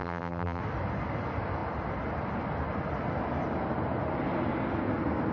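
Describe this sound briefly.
Boeing 737-900ER's CFM56-7B turbofan engines at approach power as the jet comes in low on final approach with gear down: a steady jet rumble and hiss.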